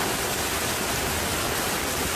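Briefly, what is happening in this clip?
Extremely heavy monsoon rain pouring down in a loud, dense, steady hiss.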